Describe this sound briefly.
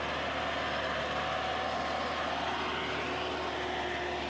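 Massey Ferguson 375 tractor's four-cylinder diesel engine running steadily under heavy load while pulling a heavily loaded sugarcane trolley.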